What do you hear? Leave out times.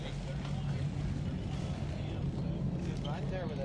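Fishing boat's engine running with a steady low hum while water rushes along the hull as the boat moves through open sea.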